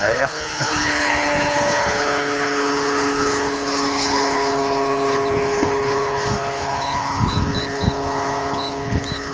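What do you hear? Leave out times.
Electric radio-control model warplane flying overhead: its motor and propeller give a steady buzzing whine that slowly sinks in pitch.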